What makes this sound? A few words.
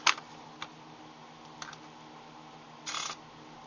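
electric screwdriver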